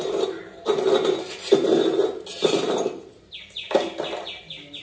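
Metal ladle scraping and clinking against a steel plate heaped with charcoal embers, in several separate strokes.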